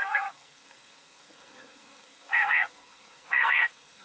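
Quail calling: three short, harsh calls, one at the start, then after a pause of about two seconds two louder ones a second apart.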